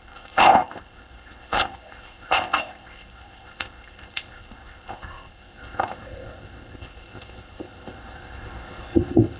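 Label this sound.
firewood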